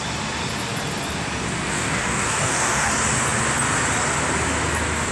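Road traffic noise: a steady rush of passing vehicles that swells about one and a half seconds in.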